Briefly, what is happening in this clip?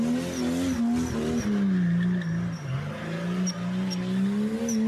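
Car engine revving up and down again and again during a drift, with tyres squealing and skidding on asphalt.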